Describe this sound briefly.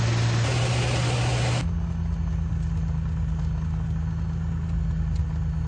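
Single-engine propeller plane's engine and propeller droning steadily inside the cabin in flight, a loud steady low hum.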